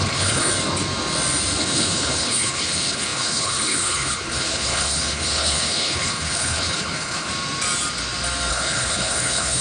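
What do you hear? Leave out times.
Angle grinder running with a steady whine, its disc grinding down bolt heads to round them so they can't be unscrewed, in repeated bursts of harsh, high grinding noise.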